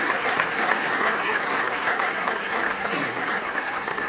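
Audience applauding, steady clapping.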